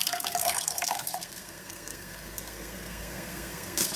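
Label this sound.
pouring water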